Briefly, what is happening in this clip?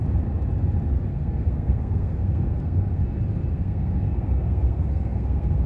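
Steady, loud low rumble inside the passenger cabin of an Airbus A380 rolling along the runway after landing.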